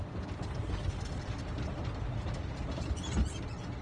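Loud road noise inside a semi truck's cab on a rough highway: a steady low rumble with rattles and knocks, and a sharper jolt about three and a half seconds in.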